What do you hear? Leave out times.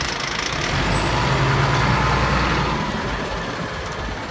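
Glass recycling truck's engine pulling away and driving off.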